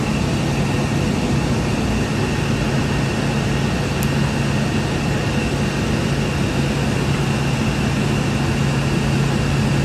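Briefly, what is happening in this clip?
Steady low mechanical hum of running workshop machinery.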